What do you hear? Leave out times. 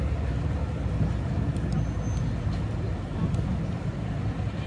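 Steady low rumble of riverside city ambience, with engine noise from traffic and passing boats.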